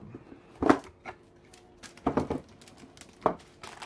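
Cardboard lid being taken off a plastic model kit box, and the plastic bags of parts inside rustling under the hands: a few short scrapes and crinkles.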